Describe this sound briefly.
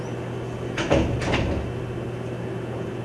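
Marker drawing on a whiteboard: a few scrapes and taps of the pen tip.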